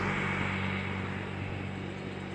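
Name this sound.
vehicle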